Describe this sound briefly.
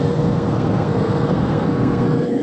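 Automatic car wash drying-chamber air blowers blowing on the car, heard from inside the cabin. It is a loud rush of air with a steady whine.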